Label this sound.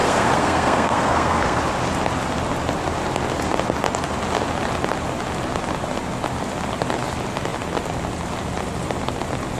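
rain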